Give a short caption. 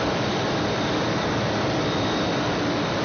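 Kitfox 4 light aircraft's Rotax 912 four-cylinder engine and propeller droning steadily in flight, heard from inside the cockpit.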